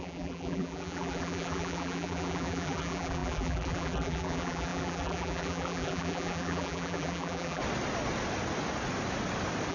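Steady rush of flowing river water, an even hiss that grows a little louder about half a second in and then holds level.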